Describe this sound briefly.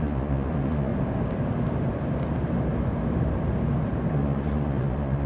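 Interior of a JR Central N700A Shinkansen train pulling out of a station and gathering speed: a steady low rumble with a faint hum, growing gradually louder as the train speeds up, with a few faint clicks.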